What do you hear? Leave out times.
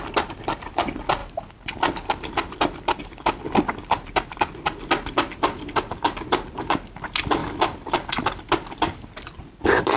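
Close-up mouth sounds of someone eating enoki mushrooms in spicy broth.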